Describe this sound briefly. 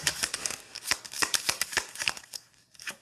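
Tarot cards being shuffled by hand.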